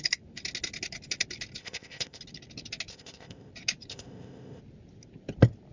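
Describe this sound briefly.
Small metal clicks and clinks as a Hapstone T1 guided knife sharpener's clamp and guide rod are handled and adjusted, with an open-end wrench on the clamp nuts.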